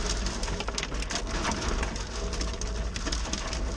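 Off-road 4x4 driving slowly along a rough, rutted track: a low engine rumble under constant crackling with many small knocks and clicks from the tyres on the stony ground and the vehicle jolting.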